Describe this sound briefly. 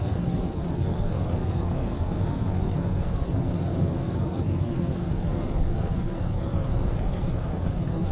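A steady, high-pitched chorus of insects trilling in a fast, even pulse, over a low rumble.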